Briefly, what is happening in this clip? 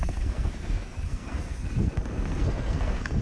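Wind buffeting the microphone of a helmet-mounted camera on a fast ride down a rough dirt trail. A heavy, uneven low rumble carries scattered short knocks and rattles from the bike running over the ground.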